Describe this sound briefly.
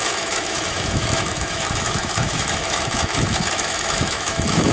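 Truck-mounted hydraulic knuckle-boom crane working while it lowers a concrete block. It makes a steady whine with the truck's engine running underneath.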